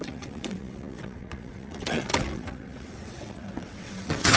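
Things being shifted around in an SUV's cargo area: scattered knocks and rustling, a cluster of bumps about two seconds in and a louder clatter near the end, over a low steady hum.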